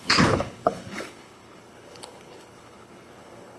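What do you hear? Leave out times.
Irregular sharp knocks and clicks over a faint steady hum.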